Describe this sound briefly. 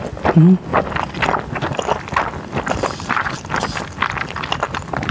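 Close-miked eating: slurping thick glass noodles and chewing, with wet mouth sounds and many small clicks.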